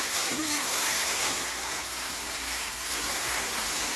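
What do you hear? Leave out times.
Water jets of a splash-pad fountain spraying up through metal floor grates and splashing back down, a steady rush of water.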